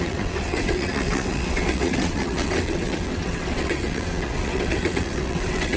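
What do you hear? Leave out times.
Freight train cars rolling past, a loud, steady run of steel wheels on the rails with many small clicks. The sound holds level throughout.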